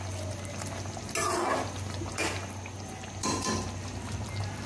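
A metal spoon stirs chunks of potato in a simmering tomato sauce in a metal pot. It scrapes once and knocks sharply against the pot a few times, over a low sizzle.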